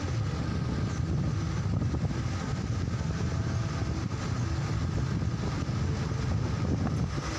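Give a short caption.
Steady running noise of a road vehicle on the move.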